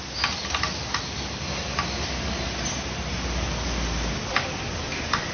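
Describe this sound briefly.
Caged saffron finch moving about its cage: scattered sharp ticks and clicks, about ten of them at uneven intervals, with a few faint, short high chirps, over a low background rumble.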